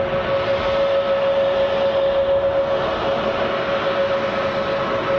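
Airbus A321neo's Pratt & Whitney PW1100G geared turbofan engines running at taxi power: a loud, steady whine with one strong held tone over a rushing hiss.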